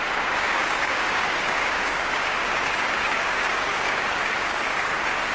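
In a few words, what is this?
audience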